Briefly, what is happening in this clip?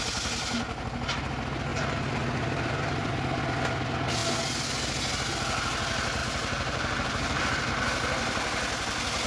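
Engine of a mobile circular sawmill running steadily while the circular saw blade rips lengthwise through a weru log, with a hissing cutting noise over the engine.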